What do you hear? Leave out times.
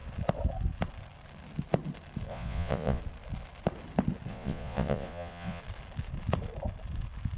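Aerial fireworks going off in quick succession.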